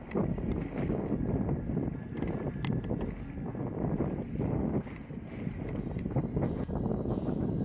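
Wind buffeting an action camera's microphone while a wingfoil board rides over the sea, with water rushing and splashing under the board. The noise is loud and gusty throughout.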